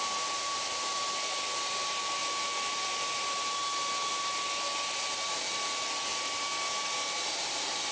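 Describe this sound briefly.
Handheld hair dryer switched on.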